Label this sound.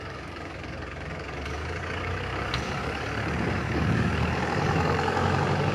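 train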